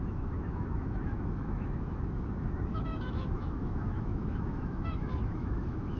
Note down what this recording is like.
pink-footed geese soundscape ... leaving roost ... SASS on tripod ... bird calls from ... whooper swan ... curlew ... dunnock ... mallard ... wren ... rook ... crow ... robin ... blackbird ... wigeon ... reed bunting ... pheasant ... bar-tailed godwit ... oystercatcher ... greylag geese ... turnstone ... rock pipit ... black-headed gull ... ringed plover ... first group leave at 5:10 ish ... background noise ... a particularly raging sea ... the sound of the birds described by some one as a 'wild exhilarating clangour' ...